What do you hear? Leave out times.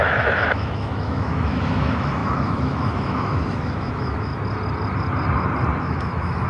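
Airbus A350-900 jet engines during landing, a steady rushing sound with a low rumble that swells and eases slowly.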